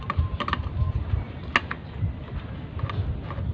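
A few short clicks and taps of tools and small parts being handled on a motorcycle engine under reassembly, the sharpest about one and a half seconds in.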